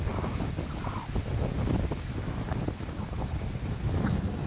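Surf washing up a sandy beach, with wind buffeting the microphone as a steady low rumble.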